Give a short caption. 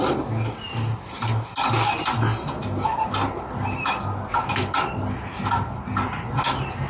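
Makita 18-volt cordless drill-driver working screws in a heat pump's sheet-metal cabinet: scattered sharp clicks and knocks of the tool and bit against metal.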